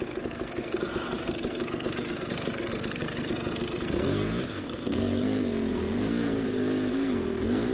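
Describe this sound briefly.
KTM 300 two-stroke dirt bike engine under way at low speed, its pitch rising and falling as the throttle is worked on and off.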